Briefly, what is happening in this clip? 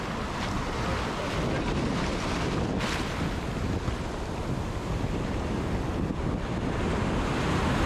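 Ocean surf breaking and washing around, with wind rumbling on the microphone.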